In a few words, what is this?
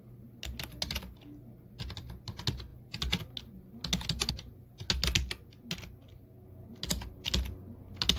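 keyboard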